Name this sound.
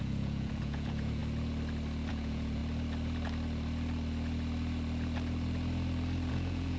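motorcycle engine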